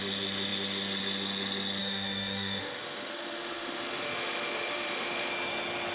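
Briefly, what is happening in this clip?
CNC router spindle cutting a sheet, with the dust extraction on its brush-shoe hood running: a steady, loud machine noise with a high whine.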